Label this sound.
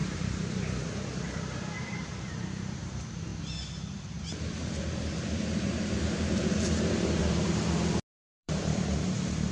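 traffic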